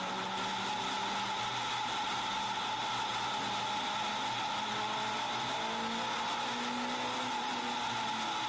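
Toyota Celica race car's engine running hard at speed on a circuit, its pitch gliding up and down with the throttle, heard from the bonnet over a steady rush of noise.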